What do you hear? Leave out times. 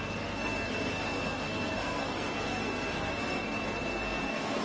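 Fermat WFT 13 CNC bed milling machine drilling with a 21 mm carbide insert drill through its micro indexing milling head, flood coolant spraying at the cut.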